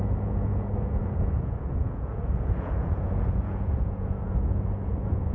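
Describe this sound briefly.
Vehicle engine running under steady road and wind rumble while on the move, its pitch stepping down and back up a few times as speed changes.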